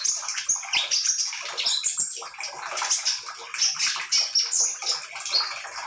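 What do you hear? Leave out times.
Brown-throated sunbird (konin) singing vigorously: a fast, unbroken stream of high chirps and trills in the rapid chattering 'trotol' style.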